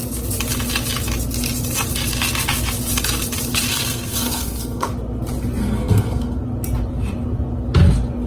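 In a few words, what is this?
seasoning shaker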